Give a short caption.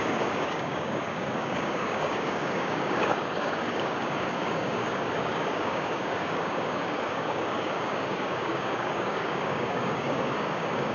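Steady rush of water as an inner tube rides down an open water slide, with water splashing around the tube and wind buffeting the microphone.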